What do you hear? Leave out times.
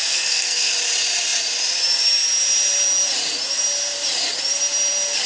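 Festool Domino joiner running as it cuts mortises in wooden shelf slats. Its motor gives a steady whine over a hiss. The pitch dips briefly a few times.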